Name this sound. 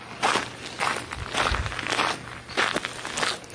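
footsteps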